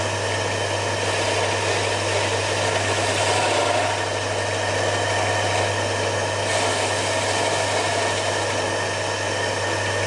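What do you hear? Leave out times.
Metal lathe running, turning down the shoulder of a steel lawn mower spindle.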